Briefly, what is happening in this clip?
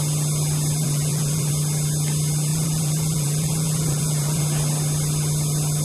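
Steady electrical hum with a faint hiss, unchanging throughout: mains hum on an old recording.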